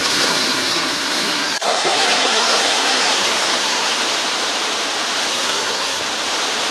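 Rushing creek water: a steady, even hiss of white water, with a short dip in level about two seconds in.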